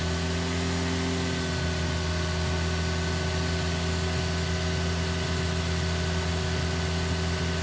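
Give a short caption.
Hyundai Elantra 1.6 turbo GDI four-cylinder engine running steadily at a raised speed while Sea Foam top engine cleaner is sprayed into its throttle body.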